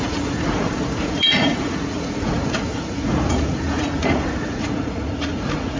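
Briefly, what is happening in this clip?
Oil sizzling faintly in a cast-iron paniyaram pan as cooked paniyarams are picked out with a skewer, with small scattered clicks.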